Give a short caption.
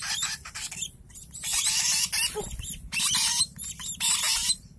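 Young lovebird chicks calling, a fast run of short, harsh, high-pitched chirps with brief pauses between them. These are the begging calls of chicks being fed by mouth.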